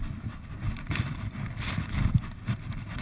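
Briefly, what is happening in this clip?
Wind buffeting an action camera's microphone as a skier descends through powder snow, with the skis hissing through the snow and a few sharp knocks.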